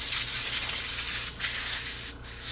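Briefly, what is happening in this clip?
Pressurized spray hissing in bursts into a carburetor's passages as it is cleaned.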